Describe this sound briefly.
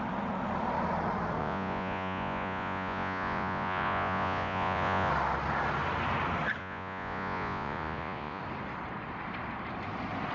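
Narrow-gauge steam train, locomotive 609.76 with passenger coaches.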